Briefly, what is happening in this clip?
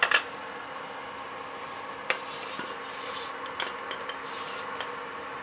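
Steel spoon stirring milk in a stainless steel pot, with short irregular scrapes and clinks against the pot, over a steady electric hum.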